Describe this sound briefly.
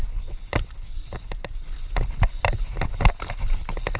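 Mountain bike running down a rough dirt and gravel trail: a constant clatter of short knocks and rattles as the bike jolts over stones, over a steady low wind rumble on the microphone.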